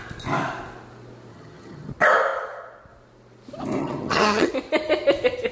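A corgi barking at its own reflection in a dark glass door: a few short, separate barks, the loudest about two seconds in.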